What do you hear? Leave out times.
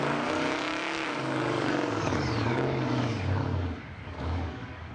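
A 1935 Ford ratrod dually's 350 small-block V8 idling steadily.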